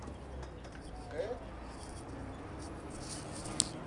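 Steady low background noise with a brief faint voice about one and a half seconds in and a single sharp click near the end.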